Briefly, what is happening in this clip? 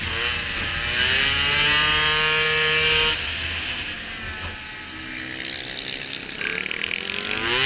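Racing scooter engine at full throttle.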